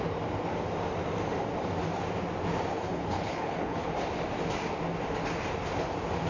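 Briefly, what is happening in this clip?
R160 subway train running at speed, heard from inside the front car: a steady rumble of wheels on rail, with a clickety-clack of wheels over rail joints and a steady hum underneath.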